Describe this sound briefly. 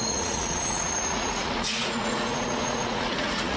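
Automated side-loader garbage truck with a Curbtender body working at the curb: its engine runs and revs up and down as the hydraulic arm grabs and lifts a cart, with air-brake hisses and several clunks.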